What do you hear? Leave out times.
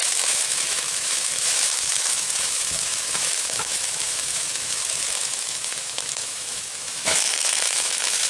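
Minced garlic, red chilli and scallion whites sizzling and crackling in hot oil in a wok.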